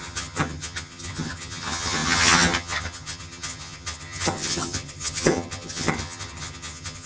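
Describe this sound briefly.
Firewood being loaded into an open wood stove, with a series of irregular knocks and clunks of logs and the stove's metal door.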